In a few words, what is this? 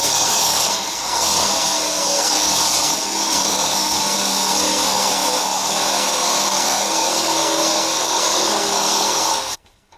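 power tool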